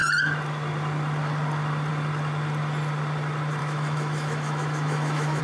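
Metal lathe switched on and running up: a brief high-pitched squeal at start-up, then the motor and spinning four-jaw chuck run with a steady hum.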